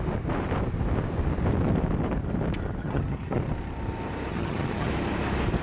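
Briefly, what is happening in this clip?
Racing kart engine running hard at speed, heard from the kart itself, its pitch rising and falling as it accelerates out of corners and lifts into them, over rushing wind on the microphone.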